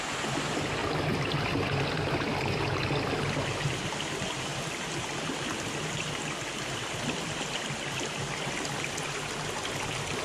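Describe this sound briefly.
Steady rush of running water: hot-spring water pouring from a pipe into an open-air rock pool. It swells a little.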